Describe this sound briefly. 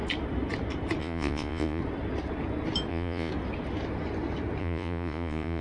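Hand-eating sounds: fingers mixing rice and spinach curry on a plate, with chewing, heard as scattered small clicks over a steady low background hum.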